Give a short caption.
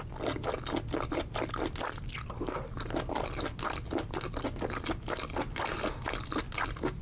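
Mukbang eating sounds: chewing octopus tentacles and enoki mushrooms in spicy sauce, a dense run of wet, squishy mouth clicks.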